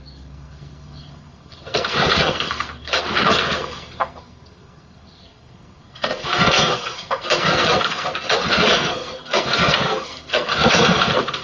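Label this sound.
mini bike engine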